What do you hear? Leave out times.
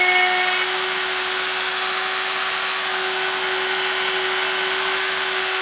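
Hercules quarter-inch electric die grinder, used as a tool post grinder on a lathe, running at a steady high whine while its wheel grinds the point of a center punch.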